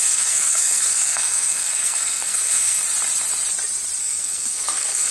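Small fish sizzling as they fry in hot oil in an aluminium karai: a steady hiss, strongest at first and easing a little, with a few light clicks.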